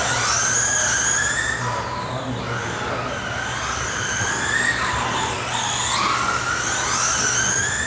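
Several radio-controlled racing cars driving laps, their motors whining and rising and falling in pitch as they accelerate and brake through the turns.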